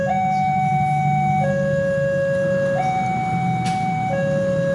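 Railway level-crossing warning alarm sounding as a two-tone signal, alternating between a higher and a lower steady tone about every second and a half, the warning that a train is approaching the crossing. Beneath it runs the low rumble of road traffic, with a swell of noise near the end.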